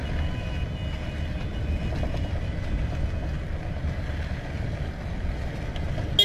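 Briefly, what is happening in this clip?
Car horns honking in a procession convoy.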